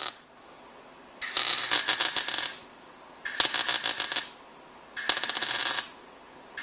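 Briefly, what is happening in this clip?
MIG welder stitch-welding a sheet-steel rocker patch panel seam.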